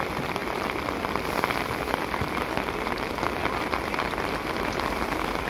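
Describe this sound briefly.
Steady rain falling on an umbrella close by, a continuous hiss thick with fine drop ticks.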